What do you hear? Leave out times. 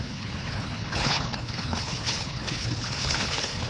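Monkeys scuffling in dry leaf litter: brief dry rustles several times over a steady outdoor hiss.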